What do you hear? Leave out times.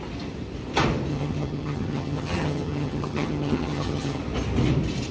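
Passenger train running along the track: a steady low rumble of the carriages with irregular clicks and knocks of the wheels over rail joints.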